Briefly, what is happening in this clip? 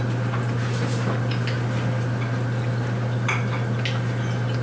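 Forks clicking a few times against plates and bowls during a meal, over a steady low hum.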